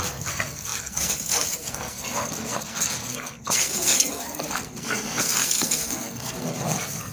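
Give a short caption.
Two dogs playing and moving about, with irregular scuffs and clicks and occasional dog whimpers.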